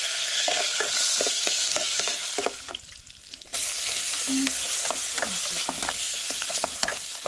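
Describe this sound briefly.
Food sizzling as it fries in a pan, with short clinks and scrapes of stirring.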